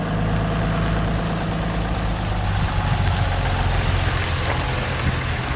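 A vehicle engine running steadily: a low, even hum with a noisy hiss over it.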